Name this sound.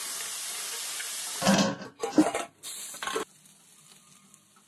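frying food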